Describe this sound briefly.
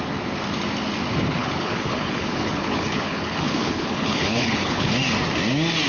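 Chainsaw cutting through the tree trunk, running steadily under load.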